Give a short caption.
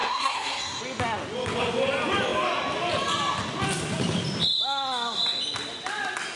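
Basketball game on a hardwood gym floor: the ball bouncing and being dribbled, with short high sneaker squeaks and indistinct players' voices, echoing in a large hall.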